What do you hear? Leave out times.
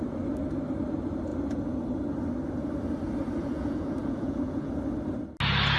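Steady low rumble of an Airbus A380 in cruise, heard inside the passenger cabin from a window seat beside an outboard engine whose front section has torn away.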